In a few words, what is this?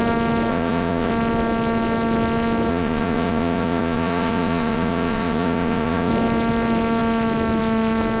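electric motor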